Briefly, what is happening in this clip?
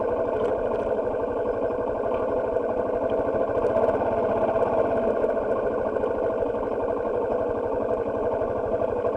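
Freshly overhauled motorcycle engine running steadily at low revs, idling for much of the time.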